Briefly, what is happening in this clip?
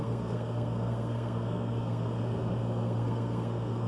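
Steady low hum over an even background hiss, with no distinct events.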